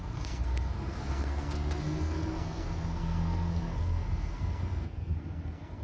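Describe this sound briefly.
Car ride heard from inside a taxi's cabin.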